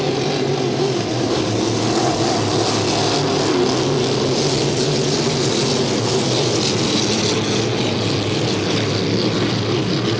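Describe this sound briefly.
Several 350-class inboard racing hydroplanes running at speed, their V8 engines a loud, steady drone with several engine notes overlapping.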